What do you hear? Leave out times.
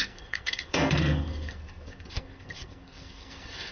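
Scraping and picking leftover plastic and glue out of a hot metal subframe cradle-mount sleeve by hand, irregular scrapes, rubs and light clicks.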